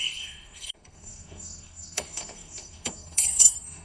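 Metal tools clinking on a motorcycle's rear wheel: two sharp clinks, then a brief ringing metallic clatter about three and a half seconds in, the loudest sound. Birds chirp throughout with short high repeated calls.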